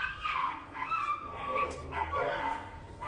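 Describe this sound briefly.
High-pitched animal whining and yelping, repeated cries that break off and start again throughout.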